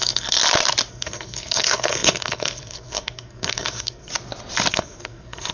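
Baseball cards and their packaging handled by hand: a run of short crinkling and rustling noises, the loudest just under half a second in, with further ones about every second after.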